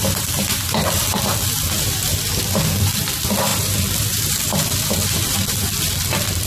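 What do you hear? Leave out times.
Egg fried rice sizzling in a hot stone-coated wok while it is stirred and mixed with a wooden spatula, freshly seasoned with soy sauce; a steady high sizzle with scattered light scrapes and taps of the spatula against the pan.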